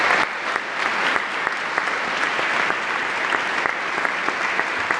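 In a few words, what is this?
applause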